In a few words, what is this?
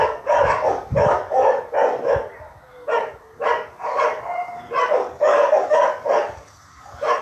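dog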